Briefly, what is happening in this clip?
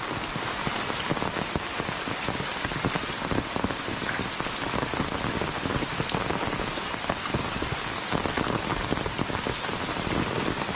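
Heavy monsoon rain falling steadily: a dense, even patter with many close individual drop hits.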